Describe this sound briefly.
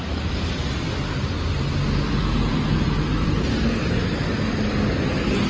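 Cars passing on a wet road: tyre hiss on the wet asphalt with engine hum.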